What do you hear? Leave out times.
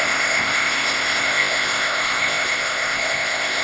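Handheld craft heat tool blowing steadily: a constant hiss of hot air with a thin high whine, drying wet paint on a journal page.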